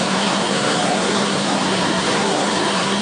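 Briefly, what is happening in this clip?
Cabin noise of a Cessna 210 Centurion in flight: its six-cylinder piston engine and propeller running steadily at constant power, a strong even hum under a wide rushing hiss of airflow.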